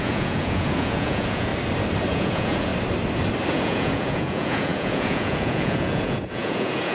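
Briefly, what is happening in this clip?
CSX intermodal freight cars, trailers and double-stack containers on well cars, rolling past close by: a steady, loud rumble of wheels on rail with clickety-clack over the joints.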